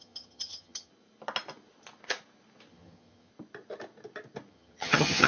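Metal bracket and screws clicking and knocking as they are handled, then a cordless drill driving a screw through the bracket into a wooden post in one short run of under a second, about four and a half seconds in.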